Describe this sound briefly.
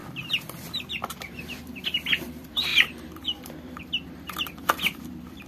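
Two-week-old broiler chicks peeping: many short, high chirps scattered throughout, with a few brief knocks among them.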